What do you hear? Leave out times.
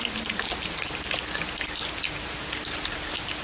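Domestic cat chewing and licking a raw boneless chicken thigh.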